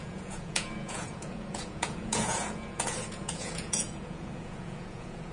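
A steel spoon scraping and clinking against a metal kadai as thick tomato sauce is stirred, in quick irregular strokes that stop about three and a half seconds in. A steady low hum runs underneath.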